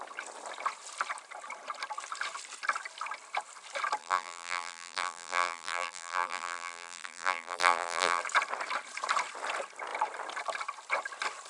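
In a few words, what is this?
water splashing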